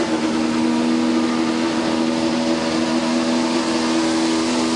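2019 Ford GT's twin-turbo 3.5-litre V6 running at low, steady revs as the car rolls slowly at walking pace. The hum holds one pitch throughout.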